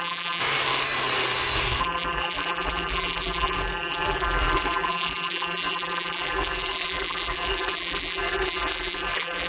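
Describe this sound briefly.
Hitachi 125 mm angle grinder cutting through a metal bar held in a vise: a steady motor whine over the rasping of the cut-off disc, its pitch dragged down a little under load.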